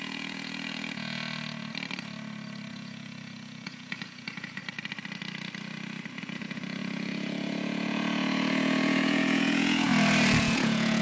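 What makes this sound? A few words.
go-kart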